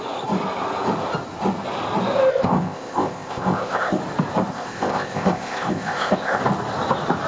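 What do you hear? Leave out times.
BR Standard Class 4 2-6-0 steam locomotive pulling away from a standstill. Its exhaust beats start slow and quicken over the cylinder drain cocks' hiss.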